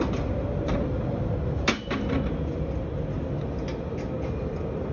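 Construction hoist climbing the scaffolding: a steady motor rumble with a held whine, and light rattles and knocks from the car. One sharp metallic clank comes about two seconds in.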